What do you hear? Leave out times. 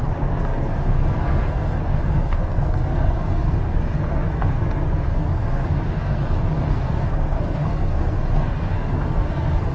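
Steady low rumble of wind buffeting the microphone of a camera on a moving bicycle, with a fainter rushing hiss above it.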